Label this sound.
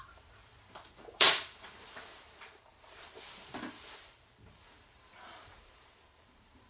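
pouring water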